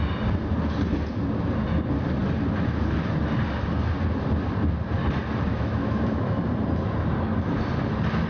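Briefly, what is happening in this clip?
Underground funicular car (Metro Alpin, built by Von Roll) running uphill through its tunnel, heard from inside the car: a loud, steady, low rumble of the running gear on the rails.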